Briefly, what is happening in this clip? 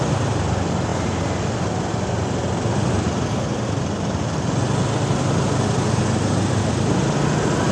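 Road noise from a ride on a Honda scooter in city car traffic.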